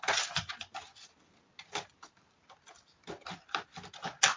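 Light rustling and clicking of a clear plastic binder pouch and a laminated card being handled and put away in a ring binder, in short scattered bursts, with a cluster of clicks near the end.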